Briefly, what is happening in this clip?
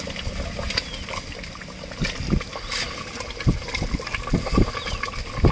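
A person eating mutton curry and rice: irregular chewing and mouth clicks with low bumps.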